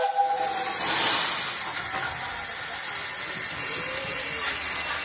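Narrow-gauge steam locomotive standing at a station, steam hissing steadily.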